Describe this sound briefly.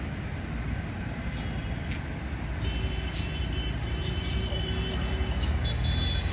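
Road traffic of heavy trucks running and passing close by, a continuous low rumble that swells and eases slightly as vehicles go past.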